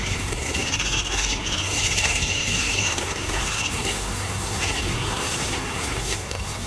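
A steady, high-pitched chorus of rapidly pulsing animal calls over a low steady hum, with a couple of faint clicks.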